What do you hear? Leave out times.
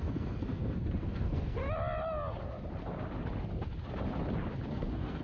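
Wind buffeting the action-camera microphone and water rushing under a windsurf board planing fast over choppy sea.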